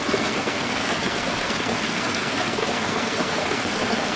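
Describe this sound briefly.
Small waterfall: many thin streams of water falling down a rock face and splashing into a foaming pool, a steady, even rush of splashing water.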